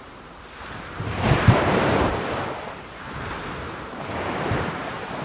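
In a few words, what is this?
ocean waves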